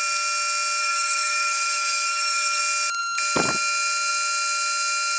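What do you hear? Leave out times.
Metal lathe turning and drilling a small metal tube, the footage fast-forwarded.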